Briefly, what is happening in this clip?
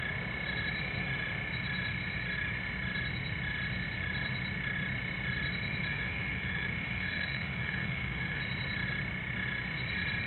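Steady night chorus of crickets and frogs.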